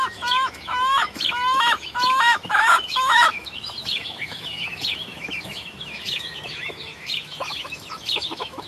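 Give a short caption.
Five-week-old bantam Wyandotte chicks peeping: a steady scatter of short, high chirps.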